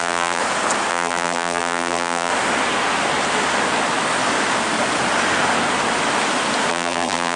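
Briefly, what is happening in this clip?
Steady, even hiss of wind in a snowfall.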